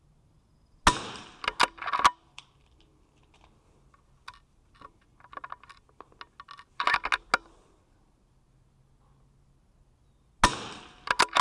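Two .22 LR rifle shots, about ten seconds apart, each followed within a second by a quick run of metallic clicks as the bolt is worked. A cluster of clicks and small rattles falls between the shots.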